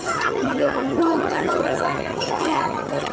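Several people chattering at once, overlapping voices with no single speaker standing out.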